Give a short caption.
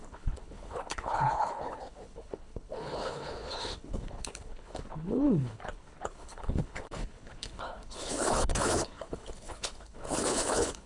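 Close-miked eating of instant ramen.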